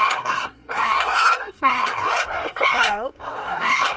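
Domestic geese honking over and over, about seven loud, harsh calls in quick succession, some dipping and rising in pitch.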